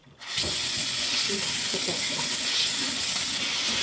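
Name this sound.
water tap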